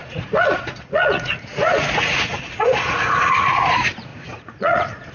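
A run of short animal calls, about two a second, then one longer held call around the middle and another short one near the end.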